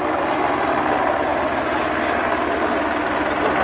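Light helicopter flying past at low altitude, its rotor and engine running loud and steady with a fast rotor chop in the low end, growing a little louder near the end.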